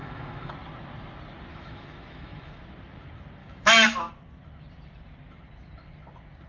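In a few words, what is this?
peacock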